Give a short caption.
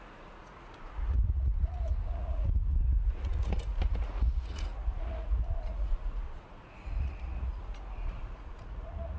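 Gusty wind buffeting the microphone, a loud uneven low rumble, with a few sharp clicks from the compound bow being handled and drawn.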